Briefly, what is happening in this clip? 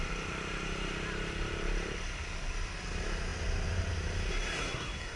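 Motorcycle running at road speed, with wind rushing over the camera's microphone and street traffic around.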